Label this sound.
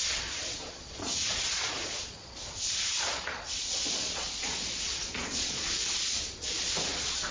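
broom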